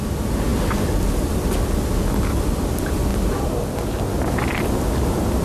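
Steady low outdoor background rumble, with a couple of faint clicks.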